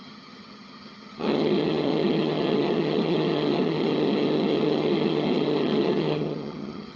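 Simulated steam hiss from a Lionel Legacy Berkshire 765 model steam locomotive's onboard sound system while it stands still: a steady rush that starts suddenly about a second in and fades out about five seconds later.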